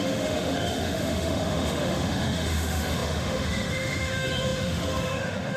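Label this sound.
freight train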